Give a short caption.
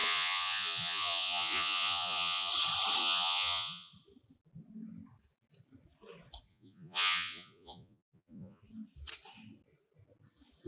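Two steady hissing noises.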